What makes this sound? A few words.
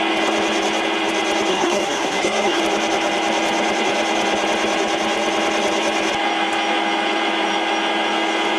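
metal lathe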